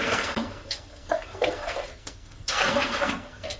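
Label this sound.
pouring liquid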